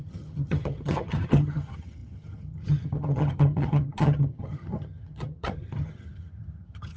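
Sheet-metal RV furnace housing being pushed and shifted into its cabinet by hand: a run of irregular knocks, clunks and scrapes.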